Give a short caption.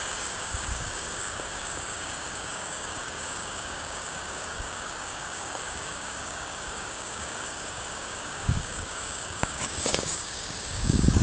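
Crickets chirring in one steady high-pitched trill throughout.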